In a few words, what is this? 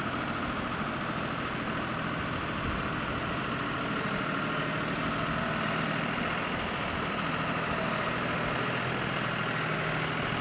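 tractor engine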